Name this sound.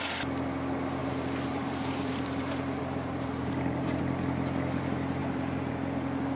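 shopping cart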